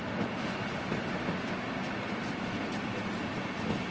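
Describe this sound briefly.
A rake of Intercity coaches moved by a diesel shunting locomotive rolls past, its wheels clicking steadily over rail joints and points.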